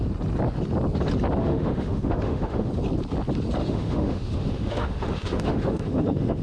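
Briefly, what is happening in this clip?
Wind rushing over the action camera's microphone as a mountain bike rolls fast down a dirt forest trail, with steady tyre rumble and frequent rattles and knocks from the bike over the bumps.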